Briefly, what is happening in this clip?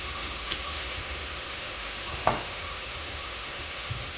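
Chicken breast pieces browning in olive oil in the bottom of an aluminium pressure cooker, giving a steady sizzle.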